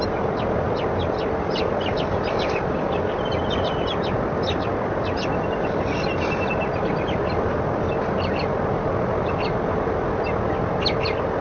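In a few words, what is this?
bird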